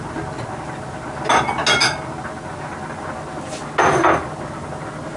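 Dishes and metal utensils clinking: three sharp clinks a little after a second in, then two more about two seconds later.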